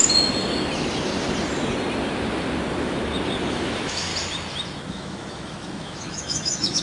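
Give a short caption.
Small songbirds chirping and singing.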